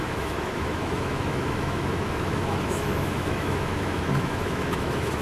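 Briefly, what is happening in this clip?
Inside an MCI D4000 coach under way: the Detroit Diesel Series 60 diesel engine and road noise running steadily.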